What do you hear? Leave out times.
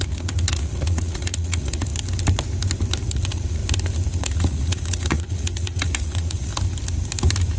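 Wood fire crackling, with dense, irregular snaps and pops over a steady low rumble of burning.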